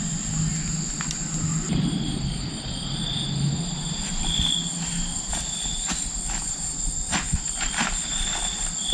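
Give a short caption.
Insects buzzing steadily at a high pitch.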